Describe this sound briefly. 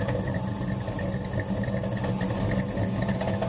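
1999 Dodge Ram's 5.9-litre V8 idling steadily through its Flowmaster exhaust, heard at the tailpipe while it warms up after a cold start.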